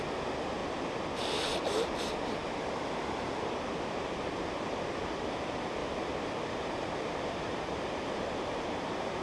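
Steady rush of a mountain stream running below the trail. A nose is blown into a tissue at the start and again about a second in.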